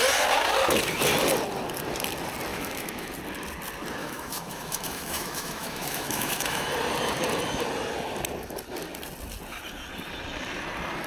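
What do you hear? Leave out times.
Traxxas Maxx electric RC monster truck driving at speed: its brushless motor whines up and down with the throttle over the noise of tyres on the ground.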